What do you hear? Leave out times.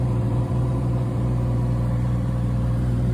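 Cessna 182's piston engine and propeller droning steadily in cruise, heard from inside the cabin.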